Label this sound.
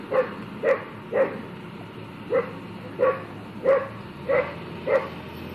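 dog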